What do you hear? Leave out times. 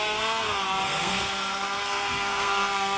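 Chainsaw running at high revs.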